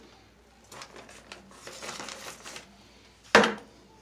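Trowel stirring and scraping wet thinset mortar in a plastic bucket, in uneven scraping strokes, with one sharp loud scrape against the bucket about three and a half seconds in.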